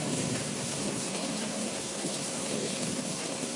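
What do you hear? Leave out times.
Heavy tropical-style downpour: a dense, steady hiss of rain pouring onto foliage and waterlogged ground.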